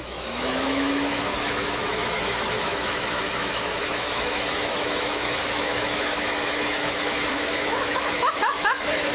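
Vacuum cleaner running steadily, a constant motor hum under an even rushing noise, with a few brief faint squeaks about seven and a half seconds in.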